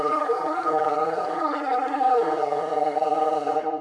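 Solo bassoon holding one long, steady low note, which stops shortly before the end and leaves the hall's reverberation ringing.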